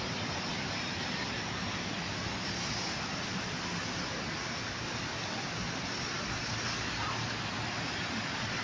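Sea surf washing over rocks and against a breakwater: a steady rushing noise with no single crash standing out.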